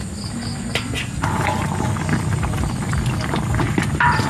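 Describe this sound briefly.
A metal ladle scraping and knocking against a large metal wok while cooked beef ribs are scooped out.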